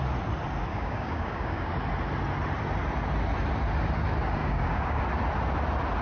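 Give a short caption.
Steady hum of distant road traffic.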